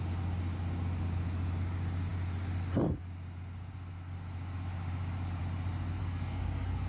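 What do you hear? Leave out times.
Diesel engine of an XCMG motor grader idling steadily with a deep even hum.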